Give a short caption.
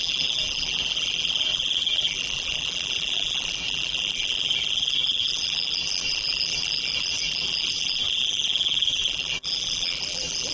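Night chorus of insects.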